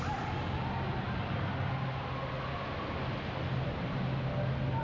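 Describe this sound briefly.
Lazy-river water sloshing and rushing around inner tubes inside an enclosed rock cave, under a steady low hum, with voices calling out briefly now and then.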